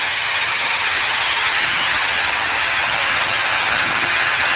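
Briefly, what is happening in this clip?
Lionel O-scale Christmas train running on metal three-rail track, a steady whirring rush of its motor and wheels.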